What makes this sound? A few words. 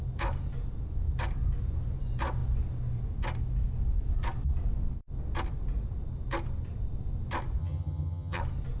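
clock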